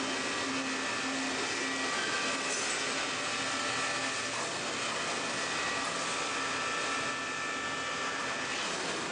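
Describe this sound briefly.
Single-screw polystyrene extrusion line running: a constant loud machine din with a steady low hum and a few thin, steady high whines over it.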